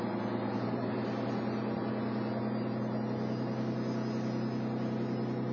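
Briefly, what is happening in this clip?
Riverboat's engine running with a steady low drone.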